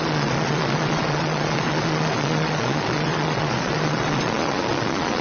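Electric pedestal fan running with a plastic bag tied over its front guard: a steady rush of air with a low hum, as the spinning blades fling the sprayed-on cleaning mixture and dirt into the bag. The hum weakens about four seconds in.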